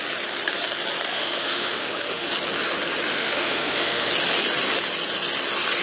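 Zarda rice sizzling in ghee in a nonstick pan as it is stirred with a spatula: a steady hiss, with one short click less than a second in.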